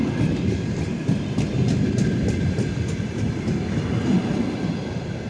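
DS3 electric multiple unit rolling past close by as it pulls away, with a low rumble and a steady high whine. Its wheels click over rail joints in the first half, and the last car goes by near the end.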